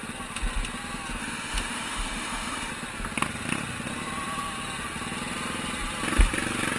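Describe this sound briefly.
Honda XR 250 Tornado's air-cooled single-cylinder four-stroke engine running at low revs on a rough trail, with repeated knocks and clatter as the bike bounces over loose stones. Sugarcane leaves swish against the helmet now and then.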